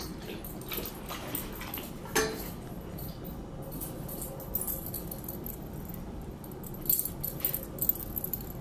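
A chocolate Labrador puppy moving about and sniffing: faint rustles and scattered light ticks, with a cluster of ticks about six and a half to seven and a half seconds in. One brief sharper sound comes about two seconds in.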